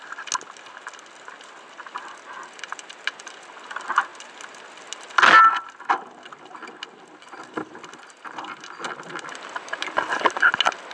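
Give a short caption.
Underwater sound from a camera mounted on a speargun.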